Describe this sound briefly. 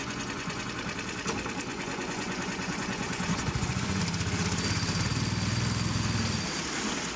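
2019 Evinrude 6 hp four-stroke outboard motor running steadily.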